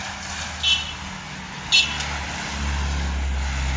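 City street traffic with a nearby car's engine running, its low hum growing louder about two-thirds of the way in as the car comes close. Two short, high-pitched chirps sound about a second apart in the first half.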